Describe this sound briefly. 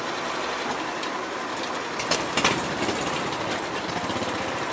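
Motor scooter running at riding speed, a steady engine and road noise.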